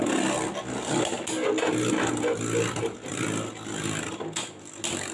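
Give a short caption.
Two Beyblade Burst spinning tops whirring and rattling around a plastic stadium, with sharp clicks as they strike each other and the wall.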